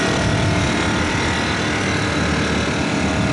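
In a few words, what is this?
engine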